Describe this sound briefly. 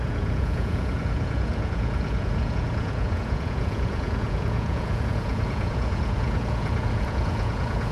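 Vintage tractor engine running steadily under load while pulling a plough through the field.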